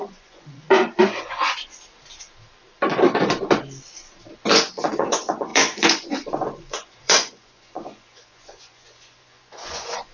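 Gloved hands handling a plastic wash container on its base: rustling and a string of hard plastic knocks and clacks, the sharpest about six and a half seconds in.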